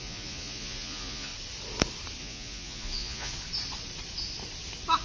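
A badminton racket hits the shuttlecock with one sharp crack about two seconds in, with a few fainter hits later, over steady background hiss. Short, high bird chirps repeat throughout.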